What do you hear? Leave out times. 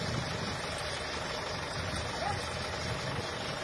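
Heavy diesel engine of a CAT wheel loader running steadily as the loader raises its bucket against another machine. Faint voices call out over it.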